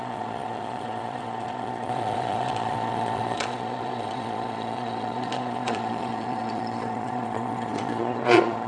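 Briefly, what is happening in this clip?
Benchtop drill press motor running with a steady whine while a set screw in its chuck is drilled through on a 5/64 in bit.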